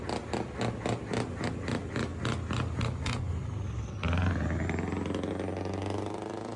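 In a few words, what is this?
truck engine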